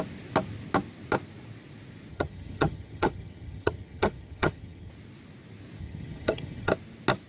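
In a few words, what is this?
tool strikes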